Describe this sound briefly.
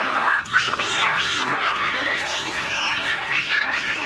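A dense chorus of animals calling at once: many overlapping short cries, rising and falling in pitch.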